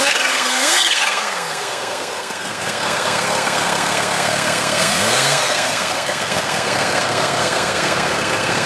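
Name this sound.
motorcycle engine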